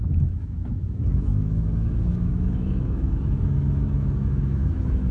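Car cabin noise while driving at speed: a steady low drone of engine and tyres on the road, with a faint humming tone over it.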